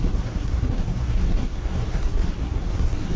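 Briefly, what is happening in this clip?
Continuous low rumbling noise, deep in pitch and uneven in loudness.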